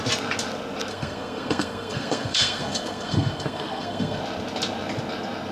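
Puppies' claws clicking and tapping lightly on a laminate floor as they shift about, with one sharper click a little under halfway through and a dull thump just after.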